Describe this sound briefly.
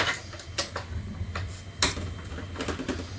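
Irregular clicks, taps and knocks of hard plastic parts and a screwdriver as a Roomba robot vacuum's housing and bumper are worked apart by hand, over a steady low hum.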